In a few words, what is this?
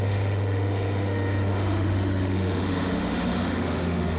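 propeller aircraft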